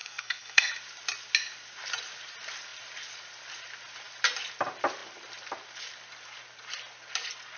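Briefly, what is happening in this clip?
Sliced onions sizzling in hot oil in a stainless steel pan, just put in to fry until light golden brown. A spoon clicks and scrapes against the pan again and again as they are stirred.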